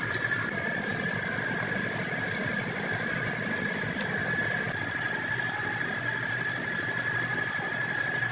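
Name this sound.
impact wrench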